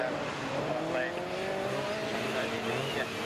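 Engines of several small autograss racing hatchbacks being driven hard as they pass on the dirt track, their pitch climbing gradually as they accelerate.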